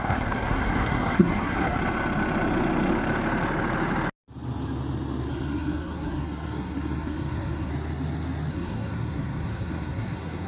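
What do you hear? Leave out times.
Motor grader's diesel engine running steadily under load as its blade cuts and spreads dirt.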